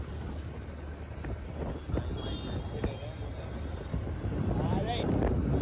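Heavy rain with wind buffeting the microphone over a low, steady rumble, and many scattered sharp taps.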